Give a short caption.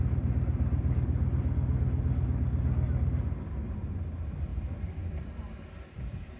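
Foden steam wagon on the move, heard from on board.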